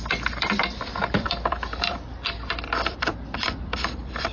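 Metal clicks and knocks from hands handling a 1972 Homelite Super XL chainsaw and its metal caps, coming irregularly several times a second.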